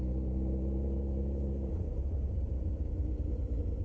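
Suzuki GSX-R1000's inline-four engine running at a steady low note as the motorcycle slows. About two seconds in, the engine tone fades under a rough low rumble of wind and road noise.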